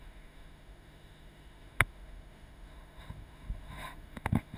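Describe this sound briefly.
Irregular clicks, knocks and rustling from a hand holding a wrist heart-rate monitor watch close to the microphone.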